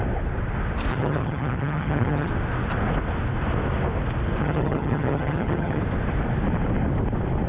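Wind rushing over the microphone of a camera riding along on a racing bicycle, a loud steady roar of noise.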